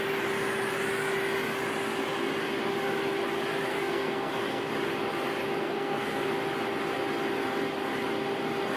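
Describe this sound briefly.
Rainbow canister vacuum cleaner running steadily with an even motor whine over a rush of suction as its hose attachment is drawn through a cat's fur.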